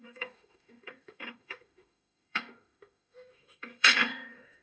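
Metal intake filter housing being threaded by hand into the intake port on an air compressor's pump head: a run of small metallic clicks and scrapes, with a louder metal clank about three and a half seconds in that rings briefly.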